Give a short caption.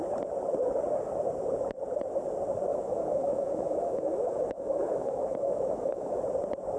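Flowing stream water heard from under the surface, a steady low rushing.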